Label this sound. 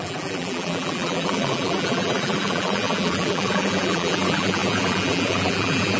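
diesel engine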